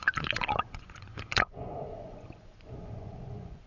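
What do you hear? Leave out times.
Underwater sound of a diver moving with a speargun: water rushing and swishing against the camera housing, with scattered sharp clicks and knocks.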